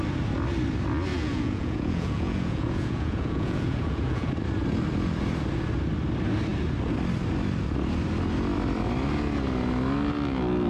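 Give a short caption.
Motocross bike engines.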